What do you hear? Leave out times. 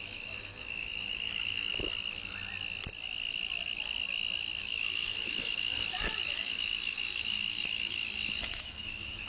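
Night insects chorusing: a steady, unbroken high-pitched trill.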